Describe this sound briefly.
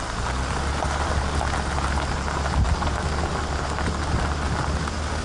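Car driving on a road, heard from inside the cabin: a low engine and tyre rumble with a hum.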